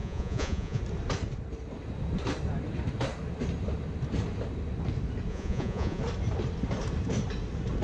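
Express train running at speed, heard from onboard: a steady low rumble of the coaches with sharp wheel clacks over the rail joints, about one or two a second and unevenly spaced.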